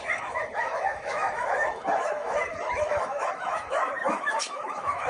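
A pen full of puppies calling all at once: many short, high-pitched calls overlapping without a break. A single sharp click sounds about four and a half seconds in.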